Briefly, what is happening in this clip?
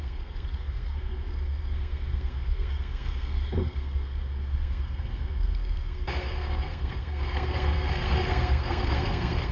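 Hurricane-force wind buffeting the microphone of a hood-mounted camera in a steady low rumble, over the rushing of storm-surge waves washing across the seafront.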